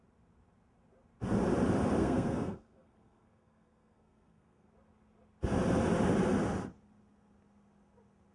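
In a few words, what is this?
balloon burner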